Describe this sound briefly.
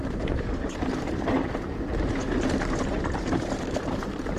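Wind rushing over the microphone with the rumble and rattle of a mountain bike riding down a rough trail, with frequent sharp knocks from the bike jolting over bumps.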